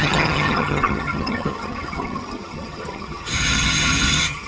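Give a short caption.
Scuba diver breathing through a regulator.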